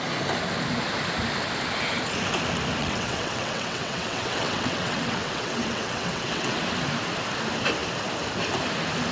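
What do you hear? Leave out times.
Fast-flowing water rushing and churning around the hull of a 1/6-scale model barge, a steady splashing rush.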